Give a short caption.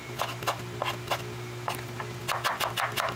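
Chef's knife slicing a carrot into thin strips on a wooden cutting board.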